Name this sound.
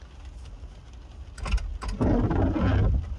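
windscreen wiper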